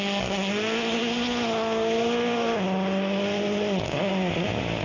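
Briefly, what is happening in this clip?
Rally car engine running hard at high revs on a gravel stage, the note held high and dropping sharply and climbing back several times as it shifts gear.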